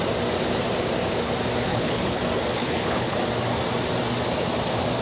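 Semi-truck diesel engine running steadily at low revs during slow maneuvering, a steady low hum under a constant hiss.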